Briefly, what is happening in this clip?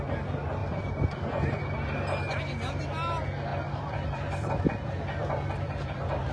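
An engine idling steadily with a low hum under the chatter of a crowd.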